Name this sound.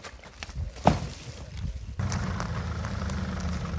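4WD engine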